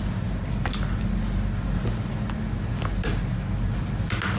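A few light, sharp clicks and taps of small hard atomizer parts being handled, the loudest a quick double click near the end, over a steady low hum.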